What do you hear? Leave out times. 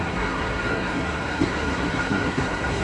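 Freight train rolling past, its wheels clattering over the rail joints, with a steady high-pitched tone over the rumble.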